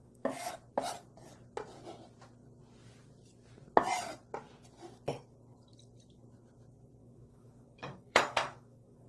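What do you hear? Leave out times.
Kitchen knife finely chopping green chili peppers on a wooden cutting board.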